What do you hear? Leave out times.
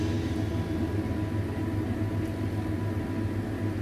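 A steady low hum that holds even throughout, with no breaks or beat, like a motor or fan running.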